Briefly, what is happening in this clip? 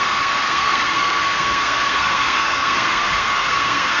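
Electric food processor motor running at high speed with a steady high whine, blending a raw pork and chicken farce toward a smooth, fine paste.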